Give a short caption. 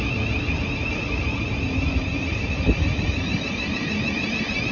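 Thameslink Class 700 electric multiple unit pulling out along the platform: a steady high electric whine over the rumble of wheels on rail.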